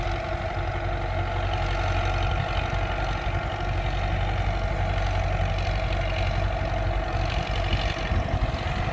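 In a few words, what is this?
tractor engine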